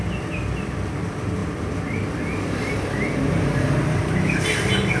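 Idling 1.3-litre four-cylinder petrol engine of a Toyota Grand Avanza, a steady low hum. A few faint short high chirps sound over it.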